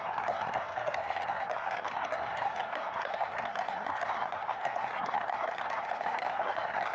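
Many horses' hooves clip-clopping on the road as a column of mounted troops rides past at a walk, a dense, continuous patter of overlapping hoof strikes.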